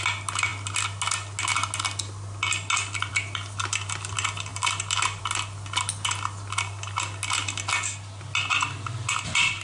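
Small screwdriver working out the screws of a hard disk's platter clamp on the spindle hub: quick, irregular small metallic clicks and ticks throughout, over a steady low hum.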